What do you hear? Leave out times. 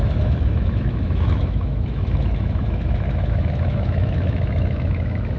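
Several classic cars and trucks passing slowly in a line, their engines running with a steady low rumble.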